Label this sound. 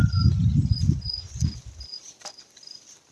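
cricket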